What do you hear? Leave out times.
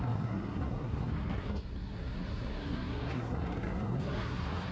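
Heavy wind buffeting the microphone from a snowmobile running at speed over snow, with the sled's steady engine drone showing faintly under the wind at times. The wind eases briefly a few times.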